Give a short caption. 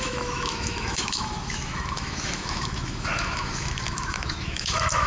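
Langur monkeys eating biscuits at a cardboard box.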